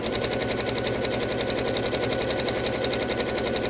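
Juki electric sewing machine running at a steady speed, the needle stitching in a fast, even rhythm as a zip is sewn onto fabric.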